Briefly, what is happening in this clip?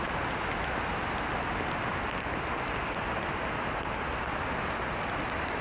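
Steady rain falling on wet pavement.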